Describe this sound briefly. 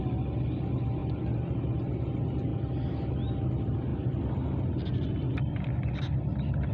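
A steady low engine hum that holds level throughout, with a few faint light clicks and knocks.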